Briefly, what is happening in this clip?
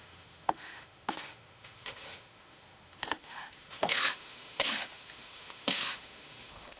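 Cooking sounds: a knife chopping on a wooden board and a spatula stirring and clattering in a wok. These come as about a dozen irregular sharp knocks and scrapes.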